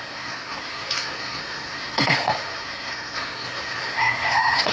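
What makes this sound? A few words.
spoon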